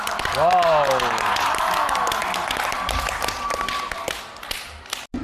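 Audience clapping and cheering, with a voice calling out about half a second in; the clapping thins out near the end.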